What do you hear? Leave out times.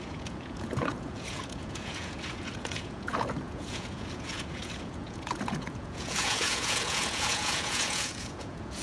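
Water and gravel sloshing as a sieve of river gravel is shaken in a water-filled bucket, classifying it for gold panning.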